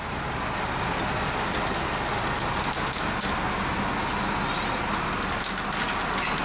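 Steady background traffic noise with scattered light clicks and ticks over it, beginning abruptly just after the start.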